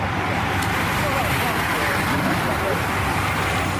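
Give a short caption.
A bunch of road racing bicycles sprinting past.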